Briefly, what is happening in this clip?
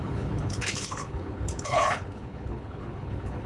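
Aluminium saucepan and metal utensil clinking and scraping as pasta in tomato sauce is plated into a ceramic bowl: irregular sharp clinks.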